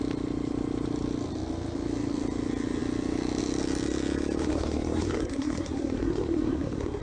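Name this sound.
motorcycle engine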